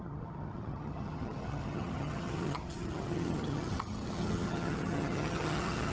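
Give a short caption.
Diesel bus engines running in a bus station.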